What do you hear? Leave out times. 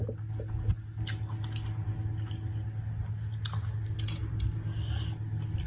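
Close-up chewing and wet mouth sounds of someone eating spicy fried instant noodles.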